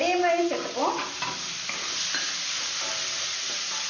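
Chopped onions frying in hot oil and ginger-garlic paste in an iron kadai, with a steady sizzle that swells about two seconds in as they are stirred with a wooden spatula.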